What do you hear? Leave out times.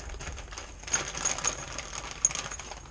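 Small hardware parts handled at a desk: a run of light, irregular clicks and rattles.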